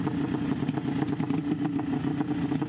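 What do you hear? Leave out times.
150 cc drag-bike engines idling.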